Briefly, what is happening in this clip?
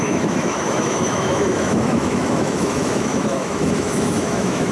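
Siemens Combino tram running along the line, heard from inside the car.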